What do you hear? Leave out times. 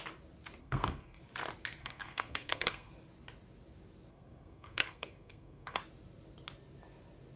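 Plastic candy packets crinkling and rustling in the hands in irregular bursts.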